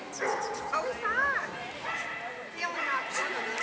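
A dog barking and yipping, with a wavering high yelp just over a second in, over people talking in the background.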